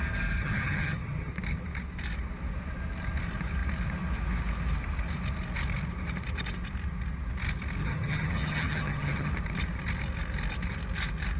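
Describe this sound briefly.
Airflow rushing and buffeting over a GoPro camera mounted on an RC glider in flight: a steady low rumble that swells and eases in gusts.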